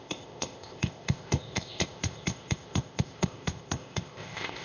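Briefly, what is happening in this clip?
A metal hammer driving a metal tent stake into the ground: sharp metallic taps, a few slow ones first.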